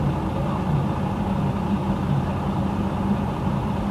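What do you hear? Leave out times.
Steady low rumble of idling engines heard from inside a car's cabin in stopped traffic.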